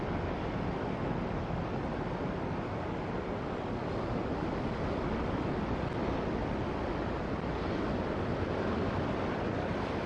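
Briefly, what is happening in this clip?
Steady noise of sea surf and wind on the microphone.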